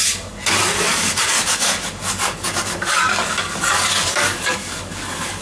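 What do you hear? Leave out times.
Metal pizza peels scraping and clattering against a wooden cutting board as a raw pizza is pushed from the board onto a round peel, in loud irregular scrapes and knocks.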